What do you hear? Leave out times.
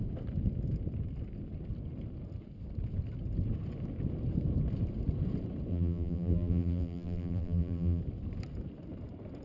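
Downhill mountain bike running fast over a rough, rocky dirt trail, with steady rushing wind noise on the helmet-mounted microphone and the bike's rattles and knocks over stones.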